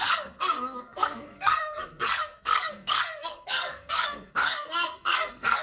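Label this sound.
dog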